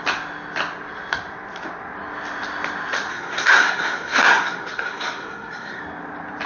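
Trading cards being handled and sorted on a glass tabletop: scattered soft clicks and rustles, with two louder rustles about three and four seconds in, over a faint steady hum.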